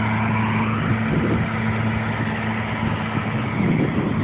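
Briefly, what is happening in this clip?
John Deere 6330 tractor engine running steadily under load while driving a mower through grass.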